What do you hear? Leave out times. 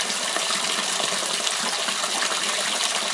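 Running water with no pitch of its own.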